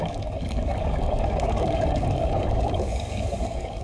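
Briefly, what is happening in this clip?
Scuba regulator breathing recorded underwater.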